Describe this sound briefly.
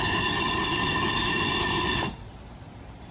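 Propane jet from a DIY rocket engine fired through a solenoid valve and flashback arrestor, no oxidizer.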